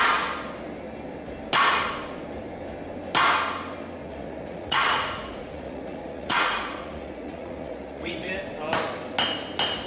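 Hand hammer striking a hot 1095 steel knife blank on an anvil. Five heavy blows come at an even pace about a second and a half apart, each ringing briefly. Near the end a quicker run of lighter taps follows.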